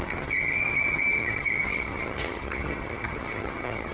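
Chalk squeaking on a blackboard during writing: a high, steady squeal starts about half a second in and lasts just over a second with brief breaks, followed by a few faint taps and scratches of chalk strokes.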